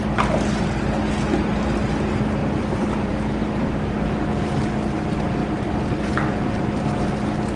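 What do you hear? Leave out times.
A steady machine hum from the shop's equipment, with a few light clicks and clinks as nut toppings are sprinkled onto a waffle on a ceramic plate.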